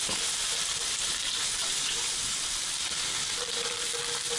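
Brown butter sauce sizzling and bubbling in a frying pan: a steady frying hiss with small scattered crackles.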